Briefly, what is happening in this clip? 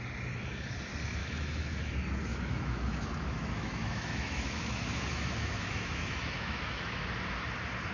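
Road traffic: cars driving past on a city street.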